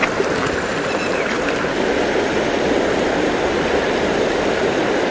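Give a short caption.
Steady rushing of a wide, fast-flowing river.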